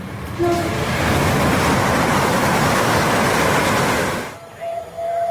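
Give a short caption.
A train passing through at speed.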